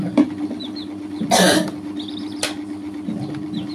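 Young chicks peeping softly now and then, with a quick run of peeps just after the middle, over a steady low hum. A loud short noise about one and a half seconds in and two sharp taps stand out above the peeping.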